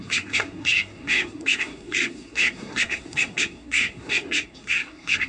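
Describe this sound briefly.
Ducks calling.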